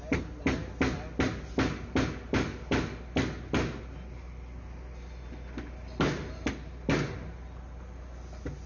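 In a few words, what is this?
hammer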